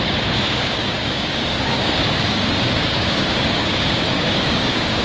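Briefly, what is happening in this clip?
Whitewater pouring over The Sinks waterfall on the Little River: a loud, steady rush of churning water.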